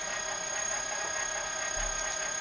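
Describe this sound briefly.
Canon 9000F flatbed scanner's scan head motor whining steadily as it scans a 300 DPI grayscale page.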